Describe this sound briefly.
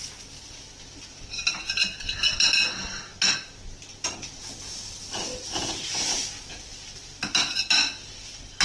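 A slotted metal turner scraping and clanking against a frying pan while potato pancakes fry, with a faint sizzle underneath. Several sharp, ringing metallic clanks stand out.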